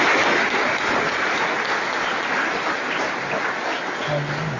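Audience applauding, loudest at first and slowly thinning out. A voice speaks briefly near the end.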